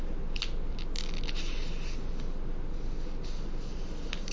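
A sheet of origami paper being handled, folded and creased by hand: a few short crisp crinkles and clicks of paper, two of them close together near the end, over a steady background hiss and low hum.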